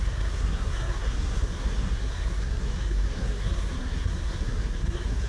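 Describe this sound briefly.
Steady low rumble of a vehicle driving: engine and road noise.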